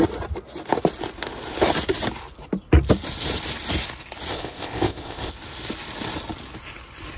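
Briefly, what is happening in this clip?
Hands handling a car tailgate lock and its packaging: a run of irregular clicks, taps and small rattles of plastic and metal parts.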